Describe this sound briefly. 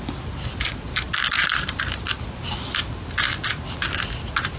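Scattered light rustles, scrapes and taps as a young tabby cat bats at a string toy and scrambles on tatami mats. They come in irregular clusters.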